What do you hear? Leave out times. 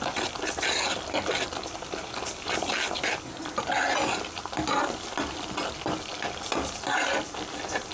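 Flat spatula scraping and stirring a thick cream masala gravy in a kadhai, in quick irregular strokes over a steady sizzle, as the cream is fried on high flame with continuous stirring so it doesn't stick.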